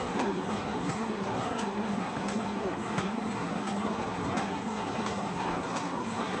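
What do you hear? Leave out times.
Paper bag making machine running at speed.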